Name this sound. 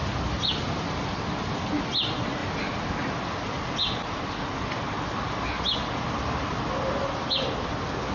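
bird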